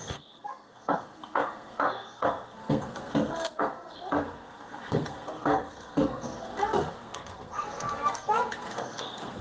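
A series of sharp knocks, roughly two a second for several seconds, followed briefly by a faint voice near the end.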